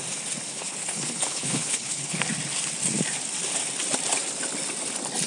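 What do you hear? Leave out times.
Mountain bike rolling over a dry, leaf-covered dirt trail: tyre noise on dirt and leaves with frequent knocks and rattles from the bike as it goes over bumps and roots.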